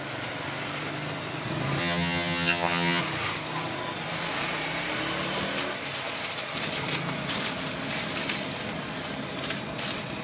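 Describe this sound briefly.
Steady street noise with passing traffic and a low hum.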